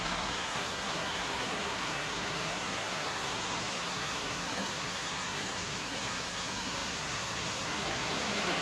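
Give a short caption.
Small woodland waterfall cascading over rock ledges.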